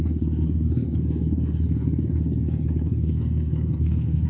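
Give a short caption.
A motor engine running steadily with a constant low hum.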